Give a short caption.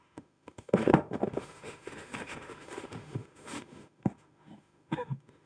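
Paper pages of a book being turned and handled: scattered soft taps and rustles.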